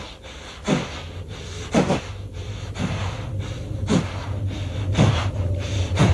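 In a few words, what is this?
breathing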